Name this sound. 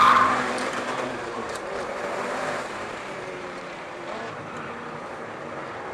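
car engine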